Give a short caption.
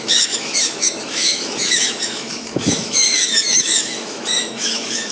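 A flock of sun conures keeps up continuous shrill screeching and chattering, many calls overlapping, with a few brief knocks.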